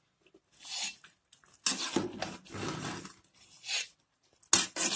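A metal ladle stirring and scooping biryani rice in a metal pot, scraping in several strokes with short pauses between them.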